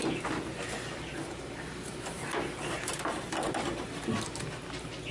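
Scattered clicks and knocks of plastic parts being handled and pressed into the power-cord opening on a flat-screen TV's rear panel, with a duller thump about four seconds in.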